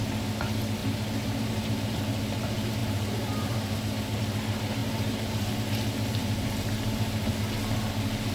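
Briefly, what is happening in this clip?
Small whole goby fish deep-frying in a pan of oil, a steady even sizzle without popping spatters, since cornstarch has been stirred into the oil.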